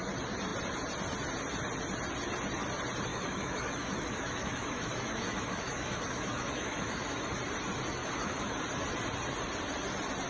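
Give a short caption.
Narrow-fabric looms weaving several tapes at once, running steadily with a loud, dense, unbroken mechanical din of weaving machinery.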